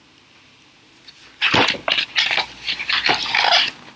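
Pages of a picture book being handled and turned. A run of paper rustles and crackles starts a little under two seconds in.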